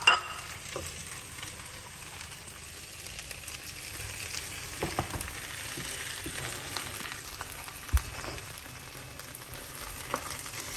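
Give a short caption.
Giant river prawns sizzling in hot oil in a nonstick frying pan, with a spatula scraping and turning them.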